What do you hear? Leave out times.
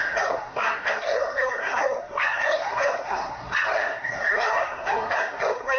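Dogs barking in shelter kennels.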